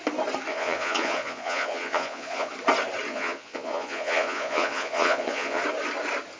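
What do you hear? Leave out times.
Metal ladle stirring and scraping a thick onion, turmeric and chilli masala frying in oil in a metal pot: a continuous sizzle broken by frequent scrapes and clicks of the ladle against the pot.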